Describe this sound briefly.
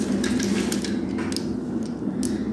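Light clicks and taps of a blocky plastic toy figure being handled and its parts moved, scattered irregularly over a low steady hum.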